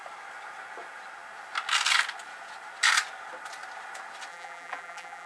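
Zip on a padded equipment carry case being pulled open in two short raspy runs, the second about a second after the first, with a few light handling clicks.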